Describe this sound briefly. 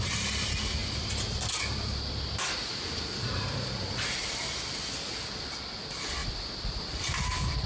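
Water from a plastic watering can splashing and spraying onto cement and mortar, among scattered scrapes and taps of a trowel on the fresh floor.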